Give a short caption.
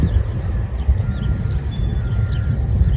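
Birds chirping.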